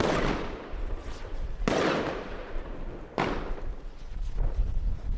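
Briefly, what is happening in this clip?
Pangu Brazilian Box consumer firework cake firing through its shots in sequence.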